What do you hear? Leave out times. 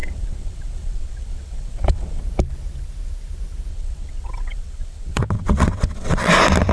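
River current heard through an underwater camera.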